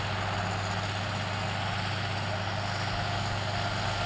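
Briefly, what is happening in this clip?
John Deere 6920 tractor's six-cylinder diesel engine running under load as it pulls a harrow through the soil and draws nearer.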